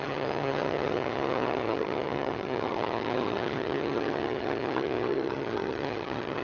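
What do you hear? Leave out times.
Conrail mixed freight cars (boxcars, tank cars and covered hoppers) rolling past.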